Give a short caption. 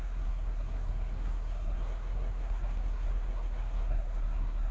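Mitsubishi Fuso 220 PS truck's diesel engine running, heard from inside the cab as the truck moves off slowly: a steady, loud low drone.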